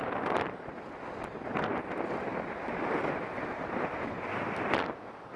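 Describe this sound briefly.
Wind buffeting the microphone of a bicycle-mounted camera while riding: a loud, steady rush broken by several brief, louder gusts.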